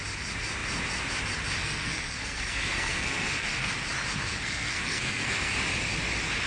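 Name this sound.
waves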